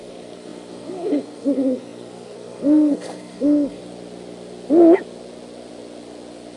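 Great horned owl hooting: about five short, deep hoots over a few seconds, the last one rising in pitch.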